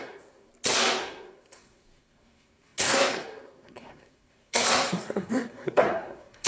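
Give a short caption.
TSD M9 Beretta green-gas blowback airsoft pistol firing five shots, each a sharp crack with the slide cycling, very loud. They come irregularly.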